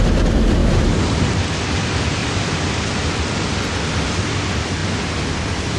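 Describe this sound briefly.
Steady hiss over a low rumble.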